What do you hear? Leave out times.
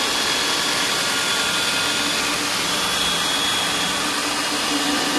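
Cordless drill running steadily, spinning a round brush that scrubs soapy foam around the heat-exchanger coil of a Vaillant gas wall boiler.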